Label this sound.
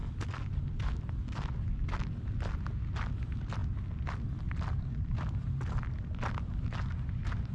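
footsteps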